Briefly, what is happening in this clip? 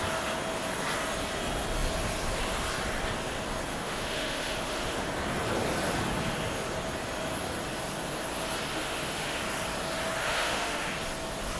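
Boeing 777 jet engines at takeoff thrust as the airliner rolls down the runway, lifts off and climbs away: a steady, level rumble with a constant mid-pitched whine running through it.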